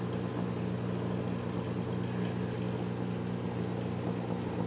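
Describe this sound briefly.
Homemade vacuum-tube Tesla coil (an 813 pentode driving a Hartley oscillator) and its mains power supply running, making a steady low buzz with a hissing discharge arcing from the top of the coil.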